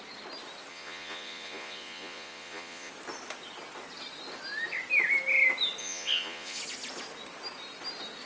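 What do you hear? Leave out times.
Red-vented bulbul calling in three short bursts of quick notes that glide up and down.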